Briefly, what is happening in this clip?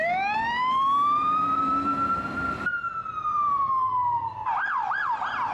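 Emergency vehicle sirens in a series of abrupt cuts: rising and falling wails, a fast warbling yelp, a brief steady blare like a horn.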